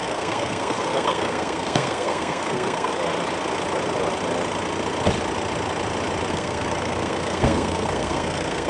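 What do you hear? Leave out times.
A car engine idling steadily, with a few short knocks over it.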